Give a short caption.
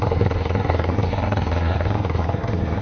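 Polaris RZR side-by-side engine idling steadily with a low hum.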